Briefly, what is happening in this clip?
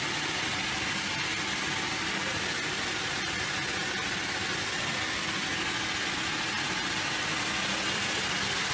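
Sawmill machinery running with a steady, even mechanical noise that holds at one level throughout, with no distinct strokes, starts or stops.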